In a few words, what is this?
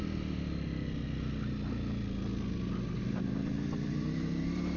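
motorcycle engine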